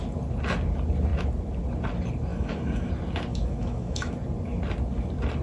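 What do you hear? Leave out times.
Close-miked biting and chewing of fried catfish, with irregular crisp crunches and wet mouth sounds.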